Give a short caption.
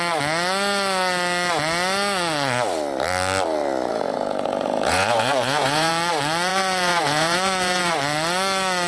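Two-stroke chainsaw rip-cutting a log lengthwise into planks.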